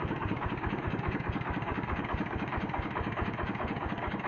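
Single-cylinder diesel engine of a mobile rice mill running steadily under load, its firing beat a rapid even thud, with the huller machinery whirring along as it drives the milling.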